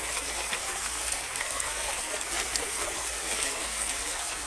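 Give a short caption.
Steady rush of water flowing and splashing in a small stream.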